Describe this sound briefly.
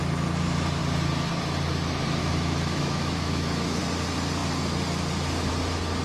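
Steady, unbroken engine noise of concrete-finishing machinery: the small petrol engines of walk-behind and ride-on power trowels running continuously, with a concrete mixer truck's engine running behind them.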